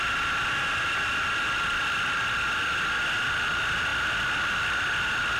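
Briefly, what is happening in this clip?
Small RC helicopter's motor and rotor running with a steady, high whine and a rushing hiss. It is heard very loud and close, from a camera mounted on the helicopter itself.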